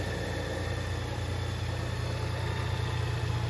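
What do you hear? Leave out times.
Honda GL1800 Gold Wing's flat-six engine idling steadily.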